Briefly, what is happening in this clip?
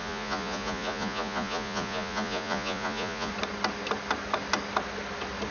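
Benchtop drill press running with a steady motor hum, over which comes a rapid, irregular ticking that comes and goes in bursts: the abnormal noise of a drill press with a mechanical problem.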